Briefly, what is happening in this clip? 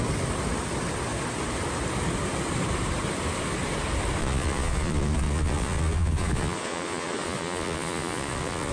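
A small mountain stream rushing and splashing down over rocks in a steady hiss.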